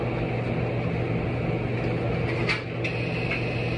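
Steady machine hum, with a sharp click about two and a half seconds in followed by a thin high whine.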